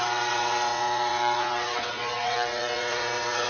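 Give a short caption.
Corded electric hair clippers fitted with a number-one guard, buzzing steadily as they cut short hair on the side of the head.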